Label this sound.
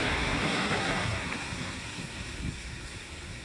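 ocean waves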